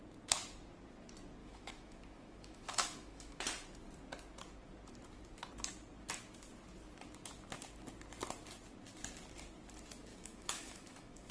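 Plastic shrink wrap on a small cardboard box being slit with a utility knife and peeled off by hand: scattered crinkles and sharp clicks at irregular intervals.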